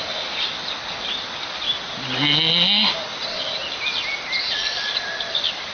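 A short vocal sound rising in pitch, about two seconds in and lasting under a second, over faint scattered high chirps.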